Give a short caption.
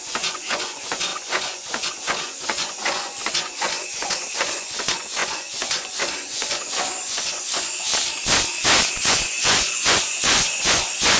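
Antique 15 hp Acme steam engine running on compressed air, its cylinder exhausting in a rapid, even beat of puffs.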